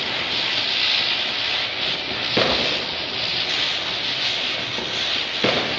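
Several ground spinners (chakri firecrackers) whirling with a steady hiss, broken by three sharp bangs about three seconds apart.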